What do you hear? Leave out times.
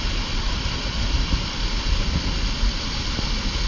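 Steady rush of stream water over rocks and small cascades, with wind fluttering on the microphone.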